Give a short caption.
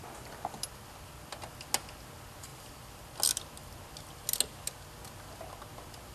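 Irregular light clicks and clinks of a hand ratchet with a long 5 mm ball-end Allen bit, turning and tightening the bolts of a diverter valve.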